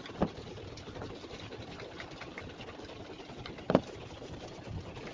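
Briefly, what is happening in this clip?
Clicks and metal knocks from an A5 manual hot foil stamping and die-cutting press being handled.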